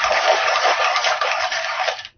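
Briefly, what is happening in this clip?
A Derwent coloured pencil being sharpened.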